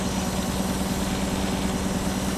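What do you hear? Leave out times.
Forklift engine running steadily at idle.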